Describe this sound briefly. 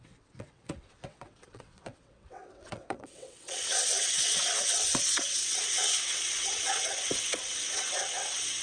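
Dishes being scrubbed with a soapy sponge at a stainless steel kitchen sink: quick, irregular scraping strokes and knocks.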